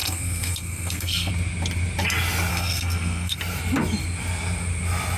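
Scattered metal clicks and a couple of short scrapes from a steel rod prying at the cast hydraulic cover plate on a Massey Ferguson MF 188's transmission housing, over a steady low hum.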